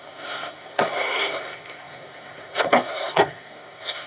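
Heavy all-metal Swingline stapler being handled and turned over: a sharp metal click about a second in followed by a short rattle, then two quick clicks and a louder single click near the end.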